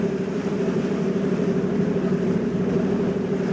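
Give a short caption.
A river cruise ship's engine running steadily underway, a constant low hum that holds one pitch, over a hiss of water and air.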